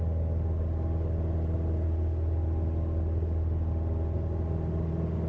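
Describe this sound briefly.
Cessna 172M Skyhawk's Lycoming O-320 four-cylinder engine and McCauley fixed-pitch propeller running steadily in flight, a loud, even low drone heard from inside the cabin.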